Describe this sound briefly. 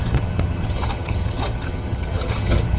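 Close-miked eating sounds: chewing and sharp mouth clicks and smacks as rice, spinach and petai-bean sambal are eaten by hand, with fingers working the food against a ceramic plate. A steady low hum runs underneath.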